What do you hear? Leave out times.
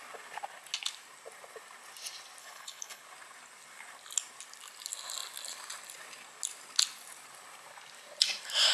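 Close-miked eating of Samyang fire noodles and boiled egg.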